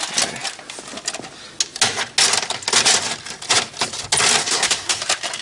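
Handling noise of a VHS cassette being pushed into a VCR's tape slot: a scatter of plastic clicks and knocks over rubbing and rustling.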